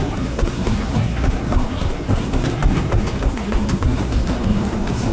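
Several people shaking out their outstretched legs on yoga mats: a run of irregular soft thumps and taps as legs and heels bounce on the floor.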